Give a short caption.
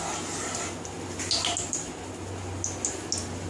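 Mustard oil heating in a nonstick kadai, giving scattered small crackles and pops while a wooden spatula swirls it around the pan. A low steady hum runs underneath.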